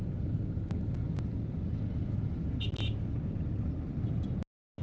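Steady low rumble of road and engine noise from inside a moving vehicle in traffic, with a few light clicks and two short high beeps about three seconds in. The sound cuts out abruptly near the end, returning only for a moment.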